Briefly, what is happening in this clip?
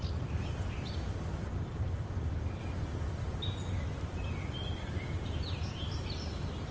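Outdoor ambience of birds chirping and calling, with several short high trills, over a steady low background rumble.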